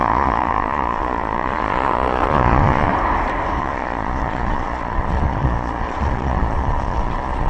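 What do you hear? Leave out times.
Road traffic heard from a moving bicycle.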